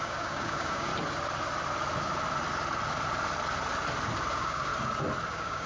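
Dodge Ram pickup's engine running at a low idle as the truck creeps forward off a drive-on lift, with a few short low thumps in the last second and a half.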